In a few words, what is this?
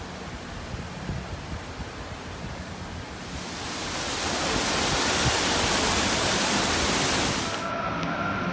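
rushing noise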